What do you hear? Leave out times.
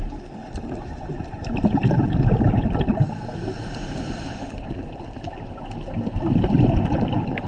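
Scuba diver's regulator breathing underwater.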